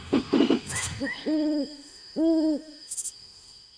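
An owl hooting: two deep hoots about a second apart, over a steady high chirring of night insects. A rushing swell with a few clicks comes just before the hoots.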